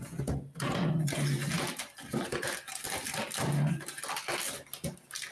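Clear plastic packaging wrap crinkling and crackling as it is handled, a dense run of quick crackles that eases off near the end.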